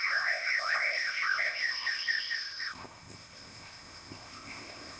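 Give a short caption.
Forest ambience of insects and birds.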